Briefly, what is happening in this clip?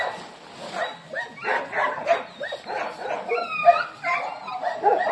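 Dogs barking and yipping in quick short calls.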